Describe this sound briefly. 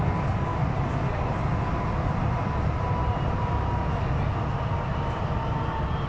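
Siemens VAL 208 rubber-tyred automatic metro running, heard from inside the train: a steady rolling rumble under the whine of its electric traction drive. The whine holds steady for most of the stretch.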